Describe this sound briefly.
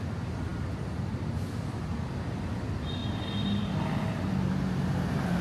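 Steady city road traffic: motor vehicles running along busy streets, heard as a continuous rumble.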